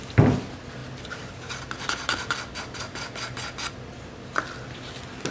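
A blue spatula stirring thick soap batter in a plastic bucket. There is a dull thump about half a second in, then a run of quick scraping strokes, about five a second, for around two seconds, and a single click near the end.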